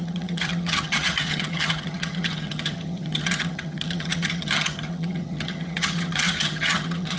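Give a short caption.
A 3x3 Rubik's Cube turned rapidly by hand: its plastic layers click and clack in quick runs, with short pauses between.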